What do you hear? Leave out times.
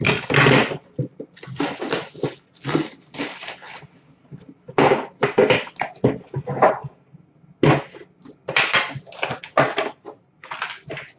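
Hockey trading-card pack wrappers crinkling and tearing open, with cards being handled and slid against each other. The sound is a run of short, irregular rustles and rips, some loud, with brief pauses between them.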